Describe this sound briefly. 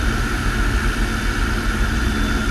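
MD500C helicopter running: steady turbine and rotor noise with a low rumble as it comes onto a ship's helipad.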